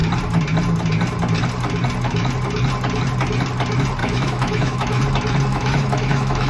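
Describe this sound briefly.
Industrial sewing machine running steadily while topstitching along the edge of a vinyl flap.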